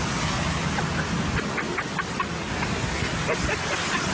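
Steady rush of water spray from a car ploughing through deep floodwater on a road. Two quick clusters of short, high-pitched cries cut through it, one about two seconds in and one near the end.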